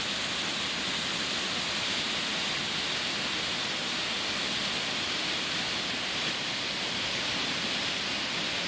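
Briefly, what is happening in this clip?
Sol Duc Falls pouring steadily: an even, unbroken rush of falling water with a strong hiss and no change in level.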